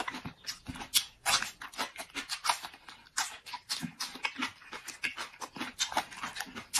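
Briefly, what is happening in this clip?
Close-miked eating of braised eggplant and raw chili pepper: wet chewing and lip-smacking made of rapid, irregular clicky mouth noises.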